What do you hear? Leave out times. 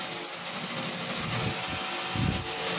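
Belt grinder running with a stainless steel knife blade held against its abrasive belt: a steady grinding hiss over the machine's hum, with scattered low knocks.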